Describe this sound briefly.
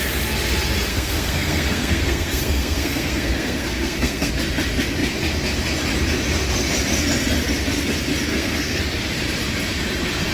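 Freight cars of a long mixed freight train rolling past at close range: a steady, loud rumble with faint repeated clicking from the wheels.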